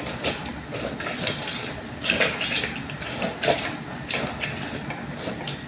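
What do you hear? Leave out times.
Halved orange being twisted and pressed by hand on a manual citrus juicer, giving irregular squelching and scraping with small clicks as the juice is squeezed out.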